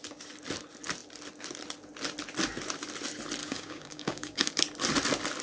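A postal packet being opened and its DVDs pulled out: irregular crinkling and tearing of the packaging, busiest near the end.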